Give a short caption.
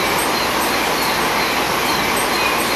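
Steady rush of flowing water.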